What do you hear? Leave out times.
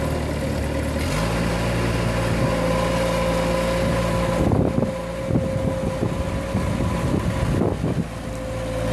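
Bobcat 753C skid steer's Kubota V2203 2.2-litre four-cylinder diesel running while the machine drives.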